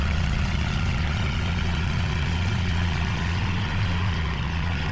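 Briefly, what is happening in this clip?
Swaraj 855 FE tractor's three-cylinder diesel engine running steadily under heavy load, pulling two disc harrows, with no change in its note.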